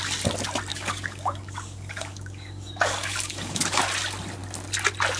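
Light, irregular splashing and sloshing of shallow water in an inflatable paddling pool as a toddler moves and paddles with the hands, in scattered bursts with short lulls between.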